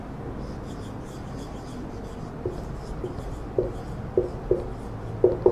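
Felt-tip marker writing on a whiteboard: scratchy pen strokes, with short squeaks of the tip on the board that come more often and louder in the second half.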